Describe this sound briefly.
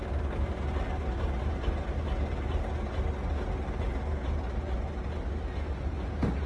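Heavy diesel engine running steadily with a deep, continuous rumble.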